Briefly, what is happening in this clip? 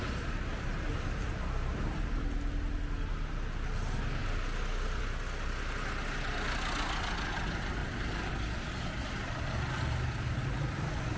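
Road traffic on a town street: vehicle engines running close by.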